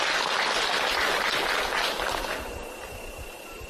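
Audience applause in a large hall, dying away about two and a half seconds in. A faint, steady high-pitched tone from the sound system is left underneath.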